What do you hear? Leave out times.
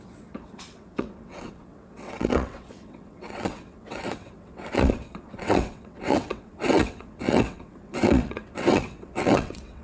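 Carving gouge pushed by hand through hard wild cherry wood, each stroke a short crisp cut as a chip comes away.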